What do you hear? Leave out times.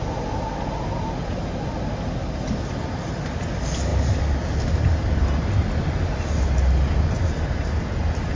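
Strong blizzard wind buffeting the microphone.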